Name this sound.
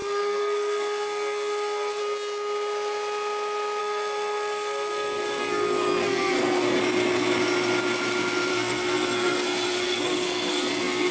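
band saw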